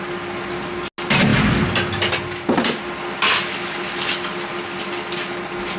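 Room noise with a steady hum, broken by a few knocks and rustling handling sounds, the loudest about one and a half seconds in.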